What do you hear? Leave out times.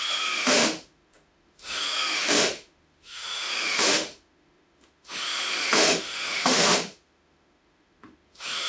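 A cordless drill-driver runs in five short bursts, driving screws through small wooden cleats into a plywood disc. After the drilling stops, a series of light knocks and taps follows.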